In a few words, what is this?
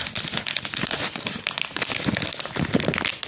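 plastic bag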